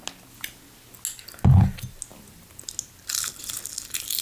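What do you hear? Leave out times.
Close-up crunchy bites and chewing of crispy fried chicken, with scattered crackles and a few dull thumps.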